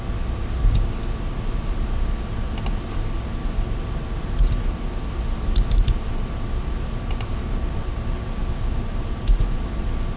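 Computer mouse clicks, single clicks every second or two with a quick cluster of three near the middle, over a faint steady background hum.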